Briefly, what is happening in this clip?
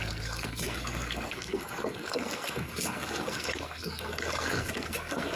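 Kayak paddling on calm water: paddle blades dipping and pulling, water dripping and trickling off them, with small irregular splashes and light knocks.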